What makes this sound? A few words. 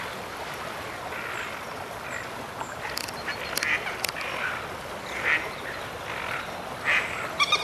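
duck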